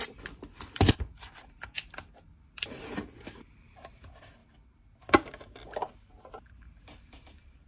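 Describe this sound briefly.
Handling of a micro RC van and its packaging: sharp little plastic clicks and knocks.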